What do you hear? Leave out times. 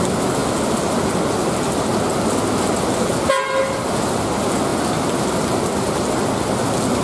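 Heavy rain pouring down steadily, mixed with the rumble of a coach's engine as the bus moves slowly past.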